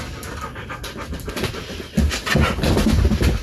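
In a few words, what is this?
dog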